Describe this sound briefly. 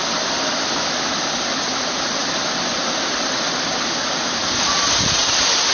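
Steady rushing of falling water.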